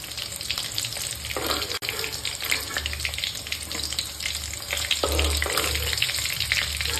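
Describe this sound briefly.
Masala-coated rohu fish pieces sizzling and crackling in hot oil in a kadhai, with a steel spatula scraping the pan a few times as pieces are lifted out.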